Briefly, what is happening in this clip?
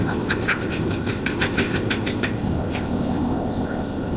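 Paper tortillon dabbed and rubbed on charcoal-covered drawing paper, a faint run of quick light ticks and scratches that comes in short bursts with brief pauses. These are small strokes picking out skin pores in the charcoal.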